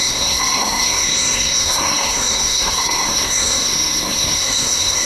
Zhonggua Rd., Puli Township - Bird calls
Bird calls, Early morning
Zoom H2n MS+XY
Puli Township, Nantou County, Taiwan, June 2015